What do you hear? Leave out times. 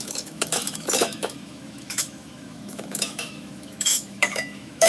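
Metal clanking and clattering as restaurant charcoal burner pots and grill rings are handled with tongs and set down, in many irregular sharp clanks over a steady low hum.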